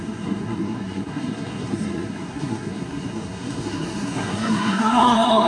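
Steady drone of an inflatable bounce slide's air blower, with a child's single long, high-pitched shout about four and a half seconds in.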